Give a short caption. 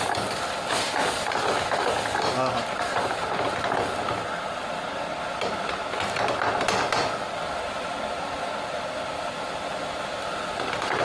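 Steel ladle scraping and knocking against a frying pan as chicken malvani curry is stirred, with the curry sizzling over a gas burner.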